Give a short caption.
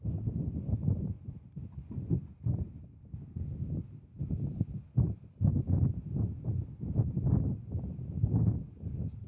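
Gusty wind buffeting the microphone, a low rumbling noise that surges and drops in irregular gusts with brief lulls.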